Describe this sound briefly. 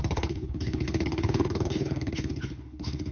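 Royal Enfield Bullet 350's single-cylinder engine running in low gear as the motorcycle is paddled over rocks through a stream, the revs rising and falling several times.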